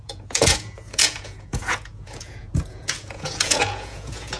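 A large Tim Holtz paper trimmer being lifted off a cutting mat and set down, giving a few knocks and clatters, the heaviest about half a second in, with paper rustling and smaller clicks near the end.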